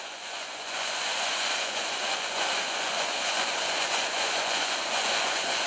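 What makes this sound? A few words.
creek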